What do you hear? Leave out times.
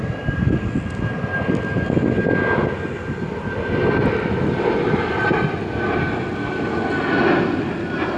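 Twin-engine jet airliner flying overhead: a steady jet roar, with engine whine tones slowly falling in pitch as it passes.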